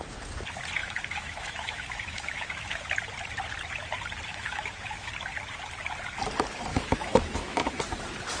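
Footsteps crunching through dry fallen leaves. They give way to a quieter stretch of faint trickling water from a small stream, then louder crunching footsteps in the leaves return about six seconds in.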